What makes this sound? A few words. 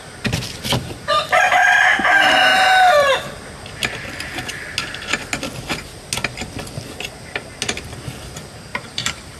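rooster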